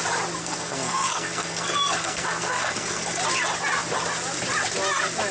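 A crowd of broiler chickens squawking and clucking as they are caught and carried by the legs, many short calls overlapping, over a steady low hum.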